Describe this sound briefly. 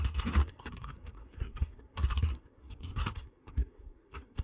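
Typing on a computer keyboard.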